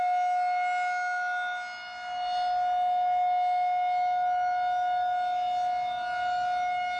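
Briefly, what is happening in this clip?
Federal Signal 2001-SRN rotating electromechanical warning siren sounding a steady alert tone at a constant pitch for a test, swelling and fading slightly in loudness as the horn turns.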